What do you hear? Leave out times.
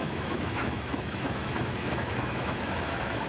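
Freight cars (gondolas, tank cars and covered hoppers) rolling steadily past. Their steel wheels rumble on the rails and click repeatedly over the rail joints.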